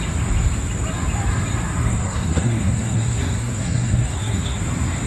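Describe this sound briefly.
Evening insect chorus.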